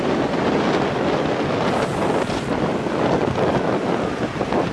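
Wind buffeting the microphone of a camera moving along the road: a steady, gusty rushing noise, with vehicle and road noise underneath.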